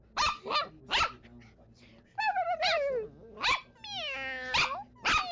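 Small dog barking in sharp, short barks, about six in all, with long high drawn-out calls that waver and glide in pitch between them.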